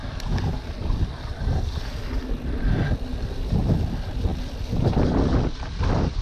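Specialized Epic Comp full-suspension mountain bike ridden fast over a dirt forest track: tyre roar with irregular rattles and knocks from bumps, over wind buffeting the camera microphone.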